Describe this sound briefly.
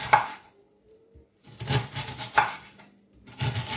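Kitchen knife chopping an onion on a cutting board: runs of quick knocks of the blade on the board, broken by short pauses.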